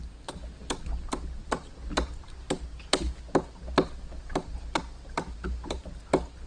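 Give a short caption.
Small axe chopping into the wood of a tree trunk.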